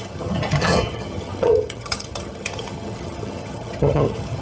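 Silicone spatula spreading a thick batter across a parchment-lined metal baking tray: soft scraping with a few sharp knocks and taps against the tray.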